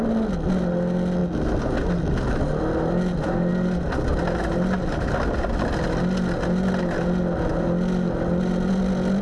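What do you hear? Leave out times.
Volvo 940 rally car's engine heard from inside the cabin, pulling hard at high, nearly steady revs. The pitch dips briefly a few times as the driver shifts up or lifts, over a constant rumble of tyres on gravel.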